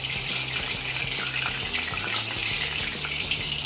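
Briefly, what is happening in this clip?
Hot oil sizzling steadily in an iron kadhai as spring rolls deep-fry, a dense crackle of bubbling oil around the golden-fried rolls being lifted out with tongs.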